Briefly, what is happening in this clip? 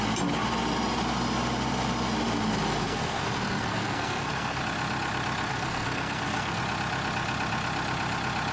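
Case 580L backhoe's Case 4-390 four-cylinder diesel engine running, its speed shifting several times.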